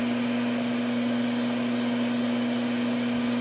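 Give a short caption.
Hot-air rework station blowing steadily onto a laptop logic board to heat a chip for desoldering: an even rush of air with a constant low hum beneath it.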